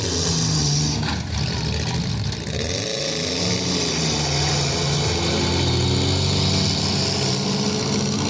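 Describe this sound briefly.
Several demolition-derby compact cars' engines revving at once, their pitches rising and falling repeatedly and overlapping.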